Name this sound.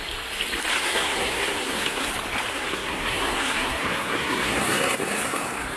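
river water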